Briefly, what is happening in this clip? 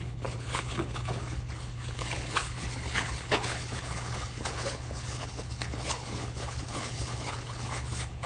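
Stroller-wagon canopy fabric rustling and crinkling as it is handled and rolled up.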